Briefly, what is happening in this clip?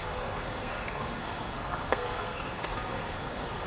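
Forest ambience: birds calling, with a few sharp downward-sweeping calls, over a steady high whine and short repeating high pulses.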